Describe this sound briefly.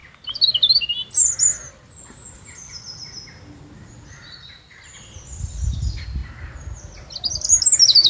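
European robin singing.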